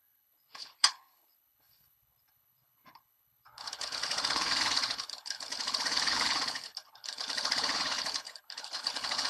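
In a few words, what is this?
sewing machine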